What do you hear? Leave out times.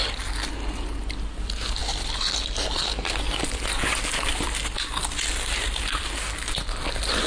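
Disposable plastic gloves crinkling as a fried flatbread is torn apart and folded.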